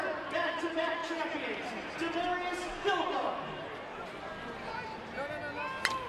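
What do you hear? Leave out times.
Several people talking and calling out over each other, over crowd noise.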